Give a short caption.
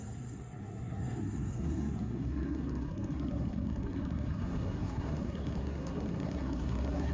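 Motorcycle engine running while riding along a rough road, its note rising and falling with the throttle.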